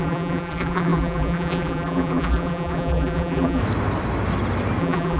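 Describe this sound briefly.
Steady low rumble of outdoor background noise.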